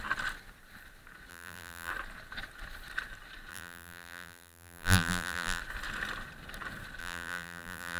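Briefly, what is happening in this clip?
Mountain bike rolling fast down a rough dirt forest trail: tyres on loose gravel and the bike rattling.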